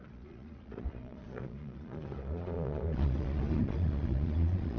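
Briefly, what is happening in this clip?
Narrow-gauge steam train running on the rails.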